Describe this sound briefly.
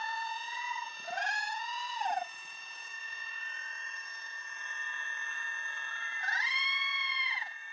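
A woman's high-pitched, wordless wailing.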